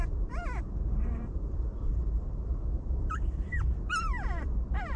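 Young puppies whining: short, high-pitched cries that rise and fall in pitch, two near the start and then a run of falling cries from about three seconds in, over a steady low rumble.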